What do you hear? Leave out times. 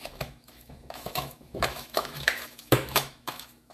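Hands squishing and kneading seasoned raw steak in a plastic food container, a run of irregular wet squelching and rubbing strokes.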